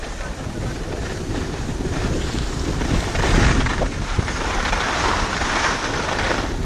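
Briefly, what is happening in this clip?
Wind buffeting an action camera's microphone during a ski run, mixed with the rushing scrape of skis on packed snow.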